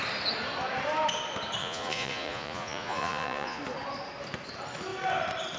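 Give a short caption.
Basketball gym ambience in a large echoing hall: many players' voices talking and calling over each other, with basketballs bouncing on the hardwood court throughout. A couple of short high-pitched tones cut through.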